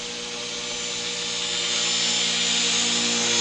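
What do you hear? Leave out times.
Electric T-Rex 450-class RC helicopter in flight.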